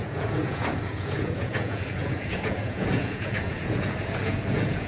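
Motor of a clay-mixing machine running steadily, a dense low rumble.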